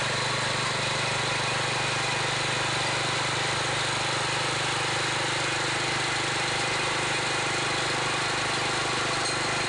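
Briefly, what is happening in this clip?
Engine of a Mobile Drill Minuteman portable auger rig running steadily while the auger turns into the ground.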